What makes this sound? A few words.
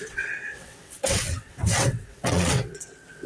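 water tap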